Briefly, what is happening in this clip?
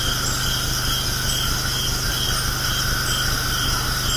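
Insects chirping in a steady outdoor chorus: a regular, evenly pulsed chirp over a continuous higher hum.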